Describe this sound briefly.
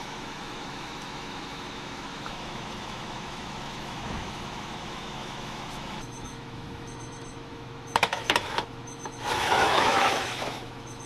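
Bakery kitchen sounds: a steady hum of ventilation and kitchen equipment.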